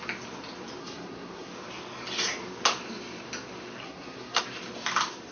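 A spoon clicking and scraping a few times against a plastic snack pot while someone eats, with soft mouth sounds, over a steady low hum.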